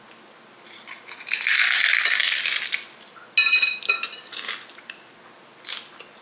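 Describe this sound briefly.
Biting into a hard, crunchy nacho taco shell.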